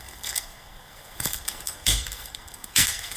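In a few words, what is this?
breaking branches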